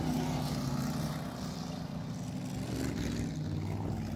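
Several race cars' Ford 302 small-block V8 engines running hard as they race past on a dirt track. The engine note is loud and steady, with small shifts in pitch.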